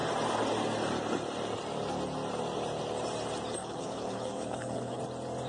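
A motor vehicle's engine running steadily, a low even hum with road or traffic noise.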